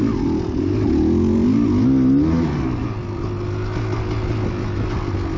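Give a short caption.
KX250XC two-stroke dirt bike engine revving up and down continually under changing throttle as it is ridden, with some clatter.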